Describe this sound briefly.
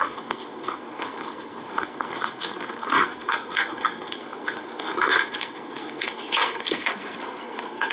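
Cardboard film box being opened by hand: scattered crackles, taps and small tears from the flaps.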